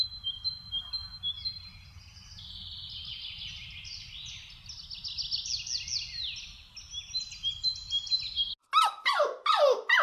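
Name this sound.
songbird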